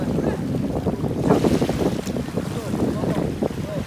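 Wind buffeting the microphone, an uneven low rumble, with indistinct voices in the background.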